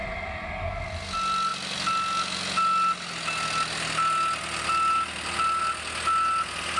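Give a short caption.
A 2004 Watson 2500 CM foundation drilling rig running under load as its auger bores into the ground and is drawn back up full of soil.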